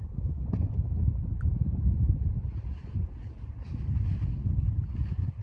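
Wind rumbling on the microphone, with faint scraping and rustling as a slab of crusted snow is broken off and the frozen outer tent flap is worked loose. The scraping gets busier in the last few seconds.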